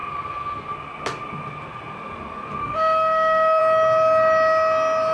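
Sound decoder of a BRAWA H0 Twindexx Vario model train playing electric running sound with a steady whine and a sharp click. About halfway in it sounds one long horn note that holds steady for about three seconds.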